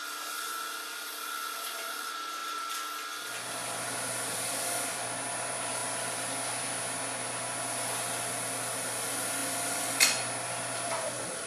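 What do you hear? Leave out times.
A paper pad rubbing against a wooden bowl spinning on a wood lathe, a scratchy sanding sound.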